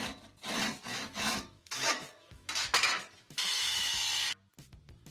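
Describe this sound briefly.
Crosscut panel saw resawing a small board by hand.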